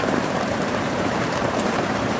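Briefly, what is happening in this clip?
Steady rain falling on a tent.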